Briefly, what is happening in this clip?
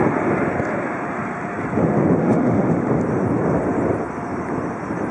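Distant jet rumble from the Learjet 60's twin turbofan engines as the business jet rolls along the runway, mixed with wind rushing on the microphone.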